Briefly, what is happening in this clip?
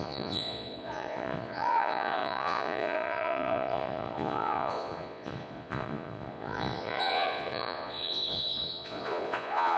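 A basketball bouncing on a hardwood gym floor, with players' and spectators' voices calling out, echoing in a large gym hall.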